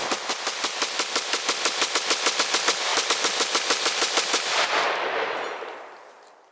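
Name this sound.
rifle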